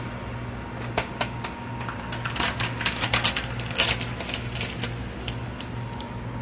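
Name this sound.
rice pouring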